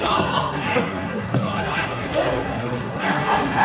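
Footballers' shouts and calls across a training pitch, with the thuds of a football being kicked and passed. One sharp kick stands out about one and a half seconds in, and a long held call comes near the end.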